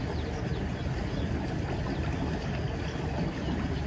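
Steady rushing of flowing canal water, with a few faint short high chirps now and then.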